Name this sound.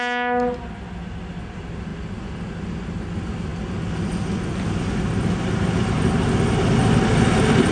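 diesel locomotive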